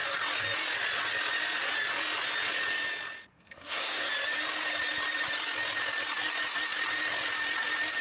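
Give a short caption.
Electric angle grinder with a sanding disc running steadily, sanding cedar root wood, with a constant high whine over the motor hum.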